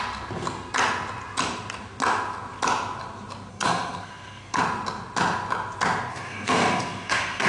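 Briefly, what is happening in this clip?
Flamenco footwork (zapateado).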